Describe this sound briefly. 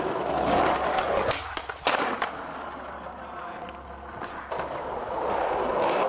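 Skateboard wheels rolling over rough asphalt: a steady grinding roll that swells and fades, broken by a few sharp clacks of the board.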